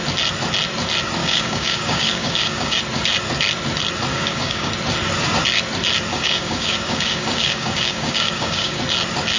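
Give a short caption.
Laser engraver running a raster engraving job on a wooden spoon: the head sweeps back and forth in a quick regular rhythm over a steady hiss, with a thin high whine throughout.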